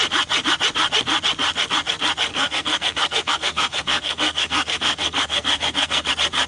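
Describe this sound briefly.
Hand pruning saw cutting a wooden pole to length.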